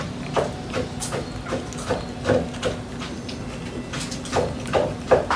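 Macaques' mouth sounds while eating: soft, irregular smacks and clicks, one or two a second, bunching together near the end, over a faint steady hum.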